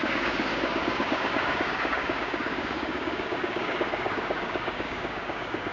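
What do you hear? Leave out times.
Kaman K-MAX helicopter's intermeshing twin rotors beating rapidly, the sound fading steadily as it flies away.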